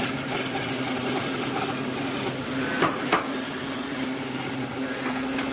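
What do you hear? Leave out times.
Bandsaw running and cutting a curve through a thick hardwood slab: a steady motor hum under the hiss of the blade in the wood.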